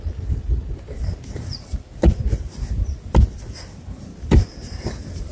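Four sharp knocks, evenly spaced about a second apart, over a faint low rumble.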